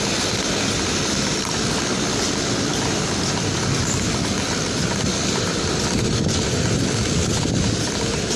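Wind blowing across the microphone on the open deck of a very large crude oil carrier under way, a steady rush with gusts that grow a little stronger in the second half.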